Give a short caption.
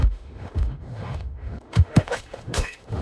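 Struggle with an animal.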